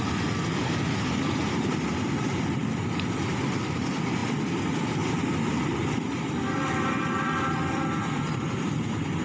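Freight train of fuel tank wagons running past with a dense, loud low rumble that eases off near the end. A steady pitched tone sounds for about two seconds midway.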